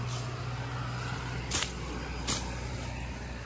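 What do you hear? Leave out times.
Hand sickle swishing through thick, overgrown weed stems, about five short sharp cuts, over a steady low engine hum.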